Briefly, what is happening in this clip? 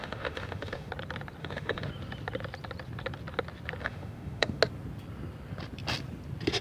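Metal spoon stirring coffee in a plastic cup: a steady run of light scraping and clicking.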